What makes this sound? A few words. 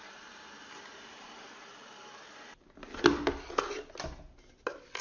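robot vacuum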